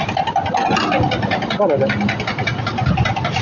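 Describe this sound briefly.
Roadside street din: motorbike engines running and passing, with indistinct voices and scattered sharp clicks and knocks.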